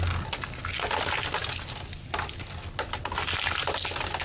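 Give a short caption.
Pink slime mixed with small beads being squeezed, folded and stretched by hand, giving a crunchy, crackly popping with soft squelches.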